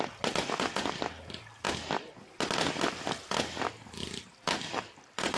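Aerial fireworks shells bursting: a string of sharp bangs, some single and some in quick clusters, with a rapid volley of bangs near the end.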